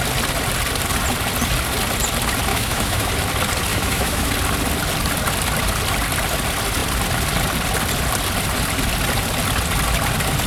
Musée Albert-Kahn, Rue du Port, Boulogne-Billancourt, France - Albert Kahn's Garden 3
recorded w/ Zoom H4n